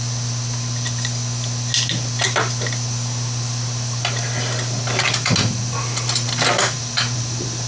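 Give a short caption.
Irregular clicks, taps and light knocks of hard plastic curtain-track parts being handled, fitted and snapped together on a wooden tabletop, over a steady low hum.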